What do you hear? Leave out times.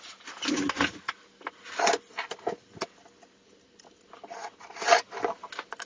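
Small wooden parts of a scroll-sawn model being handled: irregular light clicks, taps and scrapes of wood on wood and on the bench as panels are lifted off and fitted.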